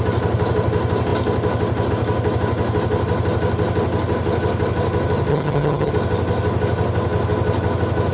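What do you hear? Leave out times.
Domestic electric sewing machine running steadily at an even speed, the needle stitching rapidly through a quilt sandwich of top fabric, wadding and backing.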